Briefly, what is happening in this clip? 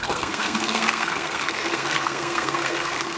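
A 2015 Balterley close-coupled toilet being flushed.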